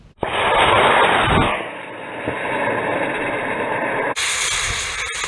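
Estes C6-3 black-powder model rocket motor igniting about half a second in with a sudden loud hiss that burns for under two seconds as the Tazz rocket lifts off. A quieter steady rushing noise follows and stops near the end.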